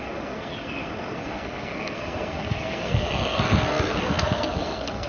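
Wind buffeting the microphone over an open rural landscape, with two short chirps from a bird about half a second and half a second in. A faint hiss swells about three seconds in and then dies back.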